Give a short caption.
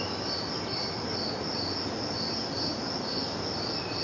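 Crickets chirping steadily in a quick, even rhythm over a low background hum.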